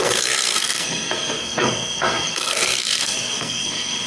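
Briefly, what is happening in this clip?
Ratchet wrench on a spindle-nut socket being worked in four rasping strokes, with small clicks between, while the hub and brake rotor are turned by hand. The inner spindle nut of a Dana 60 front hub is being snugged up to seat the wheel bearings.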